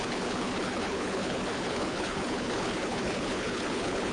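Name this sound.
phone line noise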